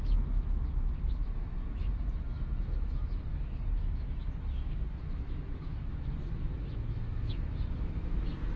花蓮市, Taiwan - In the Square
In the Square, Birds singing, Traffic Sound
Binaural recordings
Zoom H4n+ Soundman OKM II